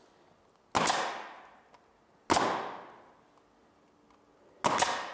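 Pneumatic roofing nailer firing three times, driving nails through an asphalt shingle; each shot is a sharp bang that dies away within a second, the second about a second and a half after the first and the third about two seconds later.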